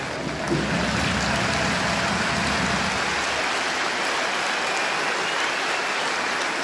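Large stadium crowd applauding, a dense and even clapping. The low rumble of voices under it thins out about halfway through.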